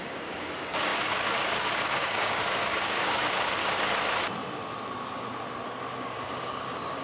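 A vehicle engine running steadily with a low hum. A much louder rushing noise cuts in abruptly about a second in and cuts out just as suddenly about four and a half seconds in.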